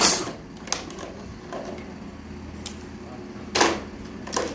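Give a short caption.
Hard plastic toys knocking and clacking as they are dropped into and handled in the bed of a plastic toy dump truck: a handful of irregular knocks.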